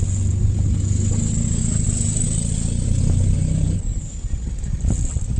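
A motor vehicle's engine running close by, a steady hum with a faint high whine that swells and fades, dropping away about three and a half seconds in.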